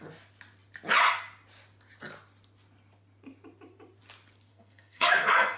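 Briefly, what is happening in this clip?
French bulldog puppy barking at a new toy ball he is wary of.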